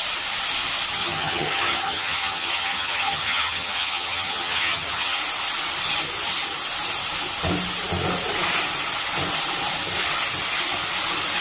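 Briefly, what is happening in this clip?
Sauce sizzling steadily in hot oil in a kadhai over a high flame, a constant hiss. A steel ladle stirring it gives a few faint scrapes now and then.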